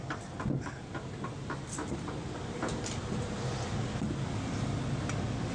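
Footsteps and knocks climbing the RV's carpeted entry steps: a few sharp knocks, the loudest about a second in, over a steady low hum.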